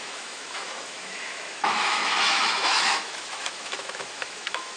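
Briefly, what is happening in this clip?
Handling noise from a plastic Playmobil camper van toy.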